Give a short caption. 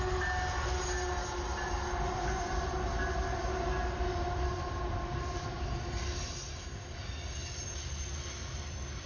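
Loaded coal train rolling past.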